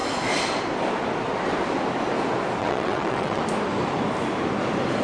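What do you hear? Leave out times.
Bombardier R142 subway car running through a station, heard from inside the car: steady rumble of wheels on rail that slowly gets quieter.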